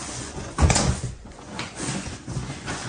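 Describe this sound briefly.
Cardboard shipping box being opened by hand: the flaps rustle, scrape and flex in several short bursts.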